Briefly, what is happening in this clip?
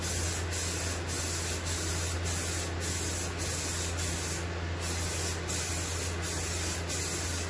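Rust-Oleum Peel Coat aerosol spray can hissing as it lays a wet coat onto a plastic ATV tank cover. The spray runs almost continuously, with many brief breaks between passes.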